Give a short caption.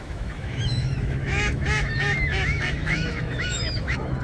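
Canada geese honking: a few scattered calls.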